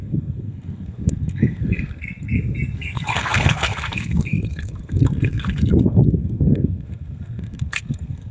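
River water splashing and sloshing as small crabs are broken apart and rinsed by hand at the water's edge, with the loudest splash a little over two and a half seconds in, over a low continuous rumble. A short run of quick high chirps sounds about one and a half seconds in, and a few sharp clicks come near the end.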